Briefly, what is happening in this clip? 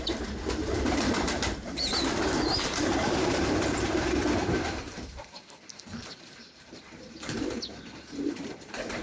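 Domestic pigeons cooing in a loft, the low calls coming in repeated bouts.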